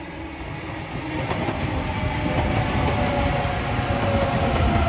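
Sydney Trains Millennium (M set) double-deck electric train passing close by on the rails, its wheel and rail noise growing louder about one and a half seconds in. A whine slowly falls in pitch through the second half as the train goes by.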